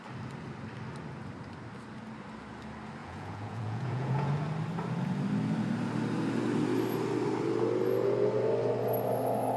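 A rising sweep from the soundtrack of a building projection show. A layered tone climbs steadily in pitch for about eight seconds and grows louder as it goes, over a steady low hum that comes in just after the start.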